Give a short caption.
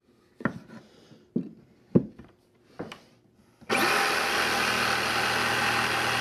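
Corded Bosch jigsaw cutting a slot in plywood. A few knocks and clicks as it is set on the work.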